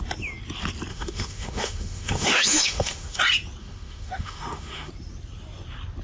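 A long-tailed macaque gives one loud, shrill squeal a little under two and a half seconds in, sweeping up and back down in pitch, followed by a shorter, lower call. Faint crunching and clicks of monkeys chewing fruit and corn run around it.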